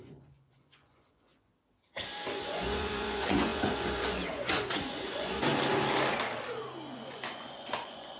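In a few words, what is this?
vacuum cleaner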